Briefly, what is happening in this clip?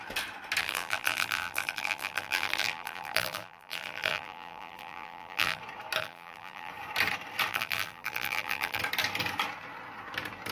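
Glass marbles rolling and clattering through a plastic marble run: a steady rolling whirr as they spiral around plastic funnel bowls, broken by many quick clicks as they drop through tubes and knock against the track and each other.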